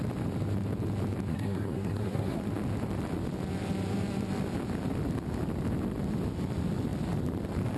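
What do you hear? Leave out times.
DJI Phantom 2 quadcopter's electric motors and propellers running in flight, heard up close from the GoPro mounted on it.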